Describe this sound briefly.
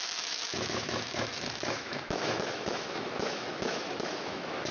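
Klasek Air Show 49-shot, 20 mm fan cake firing.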